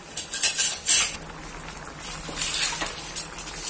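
Metal spoon clinking and scraping against a flat iron tawa and steel cookware. A few sharp clinks come in the first second or so, the loudest just after a second in, then quieter scraping and clatter.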